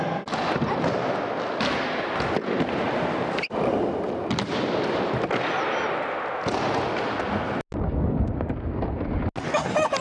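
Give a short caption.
Skateboard wheels rolling on a concrete bowl, with repeated knocks and clacks of the board and landings. The sound cuts off and changes abruptly several times.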